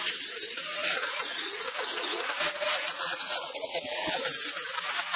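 Electric angle grinder with an abrasive sanding disc running against the edges of squared timber beams, sanding the wood. It runs steadily, its pitch wavering as it is pressed into and eased off the timber.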